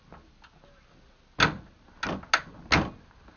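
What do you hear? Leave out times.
Metal tools clanking.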